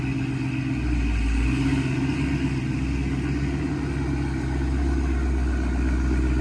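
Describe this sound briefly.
2018 Dodge Charger Scat Pack's 6.4-litre Hemi V8 running near idle as the car is driven slowly and parked.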